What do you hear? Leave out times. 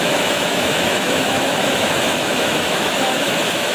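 Heavy rain pouring down in strong wind, a loud steady rush of water.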